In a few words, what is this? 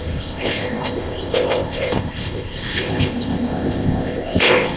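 chirping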